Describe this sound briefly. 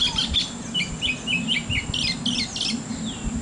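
Oriental magpie-robin singing: a long, continuous run of varied whistled phrases made of quick short notes, with brief pauses between phrases.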